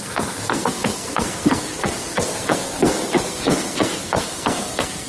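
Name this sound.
footsteps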